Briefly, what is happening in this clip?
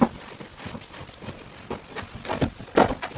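Irregular clicks and knocks of drain and overflow fittings being handled and fitted into an acrylic bathtub, with half a dozen sharper knocks among many lighter taps.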